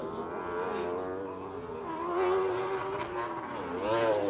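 Several side-by-side (UTV) race engines running hard round a dirt track, their pitches rising and falling as the drivers work the throttles. The engines are loudest about two and a half seconds in and again near the end.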